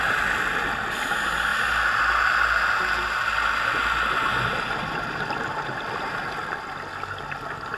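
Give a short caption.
Twin Yamaha outboard motors running at speed, a steady engine note with spray and hull slapping against the waves in many sharp knocks.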